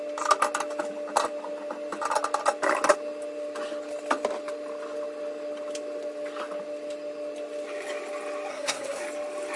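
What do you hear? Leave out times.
Metal burner caps of a stainless steel gas hob clinking and tapping as they are handled and set back in place, with cloth wiping, over a steady hum.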